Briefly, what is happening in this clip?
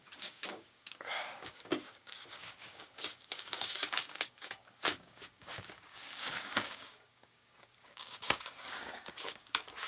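Fiber tape and melted, burnt foam being torn and peeled by hand from a fire-damaged foam flying wing. Irregular ripping and crackling in short bursts, with brief pauses.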